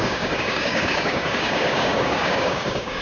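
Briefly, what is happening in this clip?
An express passenger train running through at speed, its wheels clattering over the rail joints.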